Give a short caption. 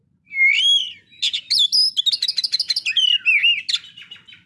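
Oriental magpie-robin singing in phrases of varied whistles, rapid trills and rising and falling sweeps, broken by short pauses.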